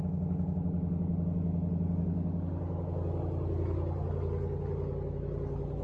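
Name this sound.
car exhaust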